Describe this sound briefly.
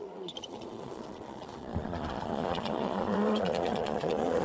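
Rally cars' turbocharged four-cylinder engines at full throttle on gravel, the pitch climbing and dropping again and again through gear changes and lifts as the cars pass.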